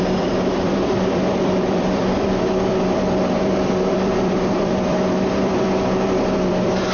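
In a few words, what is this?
subway train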